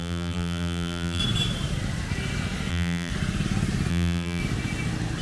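Street traffic with motorcycles on a wet road: a steady low engine rumble that swells around the middle, with faint thin high tones over it.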